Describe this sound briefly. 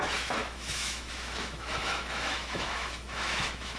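Wooden window casing trim rubbing and knocking against the window frame as it is held up and fitted, with scattered light taps.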